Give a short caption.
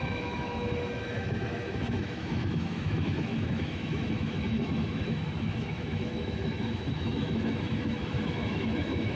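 Intercity passenger train rolling past at close range, its coaches' wheels rumbling and clattering over the rail joints.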